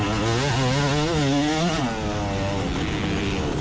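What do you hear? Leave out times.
Yamaha YZ250 single-cylinder two-stroke motocross engine being ridden hard, revving up and falling back over and over as the throttle is opened and shut.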